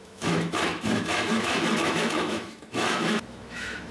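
Hand saw cutting through a wooden board in quick back-and-forth strokes, about four a second, with a brief pause before a last short burst of strokes.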